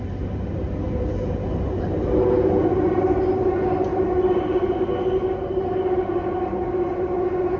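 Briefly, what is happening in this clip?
A train running.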